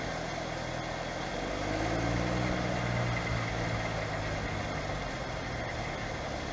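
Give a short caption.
JCB Fastrac 3230's Cummins diesel engine running steadily under load.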